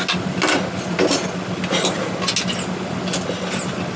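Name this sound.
wooden model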